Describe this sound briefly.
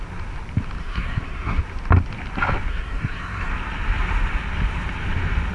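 Mountain bike rolling along a dirt and gravel trail: wind rushing over the camera microphone over steady tyre noise.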